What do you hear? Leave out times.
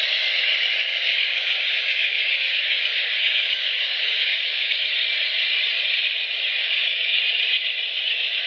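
Amtrak passenger train's cars rolling slowly past, a steady rattling noise without any bass, as heard through a thin webcam microphone.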